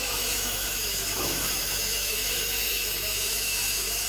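Steady loud electrical hum with a low mains-frequency drone, from a homemade welding transformer under power, under an even hiss of workshop noise.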